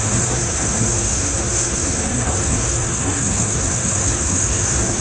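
Steady high-pitched drone of insects, unchanging throughout, over a low rumble of background noise with faint distant voices.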